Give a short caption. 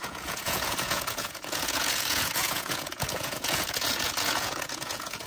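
Continuous rustling and crinkling handling noise, broken by two short pauses.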